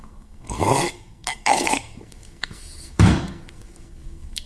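A man sipping and swallowing a hot drink: a few soft slurps and gulps, with a dull thunk about three seconds in.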